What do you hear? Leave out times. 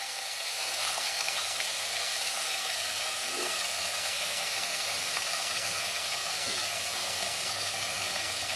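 Raw chicken pieces sizzling and crackling in hot oil in a pan as more pieces go in, with a few faint knocks.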